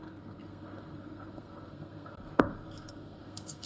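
Light wet handling of pickled pieces in a plastic tub of vinegar marinade, then a single knock about two-thirds of the way in as a ceramic bowl is set down on the cutting board, followed by a few light clicks.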